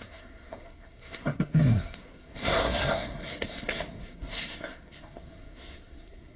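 Handling noises: scattered light clicks and knocks, with a louder rustling bump about two and a half seconds in as the camera is picked up and moved, followed by two sharp clicks.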